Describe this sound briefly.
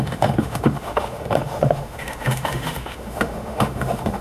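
A screwdriver backing screws out of the rubber feet of a small sheet-metal power-supply box, with irregular clicks, taps and knocks from the tool and from handling the box.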